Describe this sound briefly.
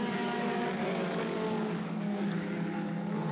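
A field of four-cylinder mini stock race cars running laps together, many engines overlapping into one steady, loud sound.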